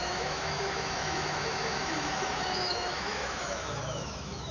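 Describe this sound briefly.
Planet Power EID-700 RV 700 W 13 mm electric drill boring through a thick iron bar cooled with water: the motor whines steadily under load.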